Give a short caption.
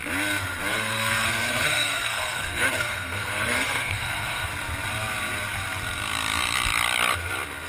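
Yamaha YZ250 two-stroke single-cylinder motocross engine revving up and down as the bike is ridden around the track, its pitch climbing and falling with each shift and throttle change.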